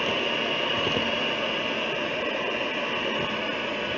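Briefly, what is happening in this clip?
Black & Decker electric hand mixer running steadily with a constant high whine, its beaters churning flour, milk, eggs and melted butter into donut batter.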